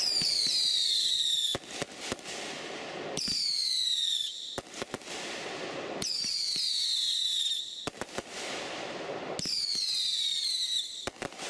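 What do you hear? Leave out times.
A 500-gram "A Taste of Heat" fireworks cake firing shot after shot of screaming whistles.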